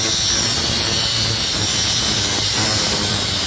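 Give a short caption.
Bosch GWS angle grinder with a cut-off disc cutting through a steel pipe held in a vise: a steady, loud grinding whine under load.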